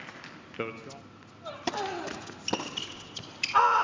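Tennis ball bounced a few times on the court, sharp separate knocks, with crowd noise and scattered voices in the arena.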